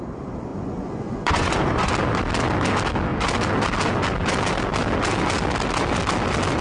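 Explosive charges of a high-rise hotel tower implosion going off in a rapid string of sharp blasts, several a second, starting about a second in and lasting some five seconds, then giving way to a steady rumble as the tower collapses.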